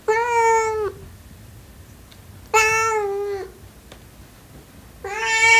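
Sphynx cat meowing three times, about two and a half seconds apart. Each meow is a drawn-out call at a steady pitch that drops at the end, and the third is the longest and loudest.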